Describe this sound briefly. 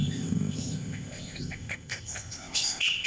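Javan myna calling.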